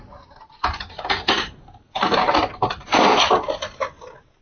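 Redmi SonicBass Wireless Earphones 2 neckband being pulled out of its white packaging tray: several short bursts of rustling and light clattering as the band, cable and earpieces rub and knock against the tray, with brief pauses between.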